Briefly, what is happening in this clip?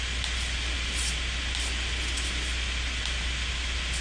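Computer mouse and keyboard clicks.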